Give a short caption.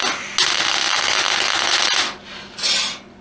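Electric arc welding on steel.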